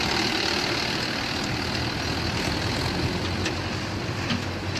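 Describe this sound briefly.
Caterpillar backhoe loader's diesel engine running steadily while its backhoe arm digs and dumps soil.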